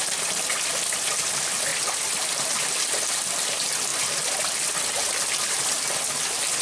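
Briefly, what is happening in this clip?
Water pouring steadily into a plastic basin and overflowing its rim, splashing and trickling down onto a board.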